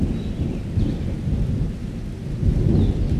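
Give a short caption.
Wind buffeting the microphone: a loud, uneven low rumble that swells and dips in gusts, with a few faint short high chirps now and then.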